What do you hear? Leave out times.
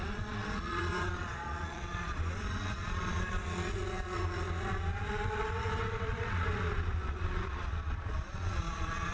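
Minimotard's single-cylinder engine at racing speed, picked up by the onboard camera: the revs climb in repeated rising sweeps through the gears and fall away several times when the throttle closes into corners. A steady low wind rumble runs underneath.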